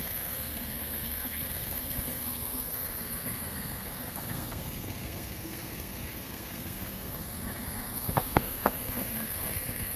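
Steady background noise with a high hiss, broken by a few short sharp clicks about eight seconds in.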